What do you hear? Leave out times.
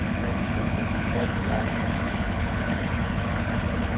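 Double-stack container train rolling past, its cars and wheels rumbling steadily.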